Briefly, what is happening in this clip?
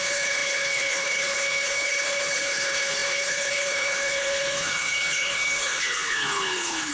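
Dremel rotary tool running at a steady high whine as its small bit grinds at the eye inlay of a carved stone bird head.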